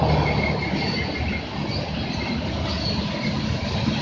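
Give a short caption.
Loaded-or-empty BNSF coal hopper cars rolling past: a steady, loud rumble of steel wheels on rail.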